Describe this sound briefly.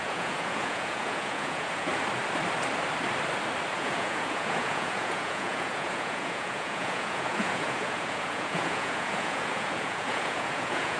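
Steady rush of a shallow, rocky river flowing over riffles and stones.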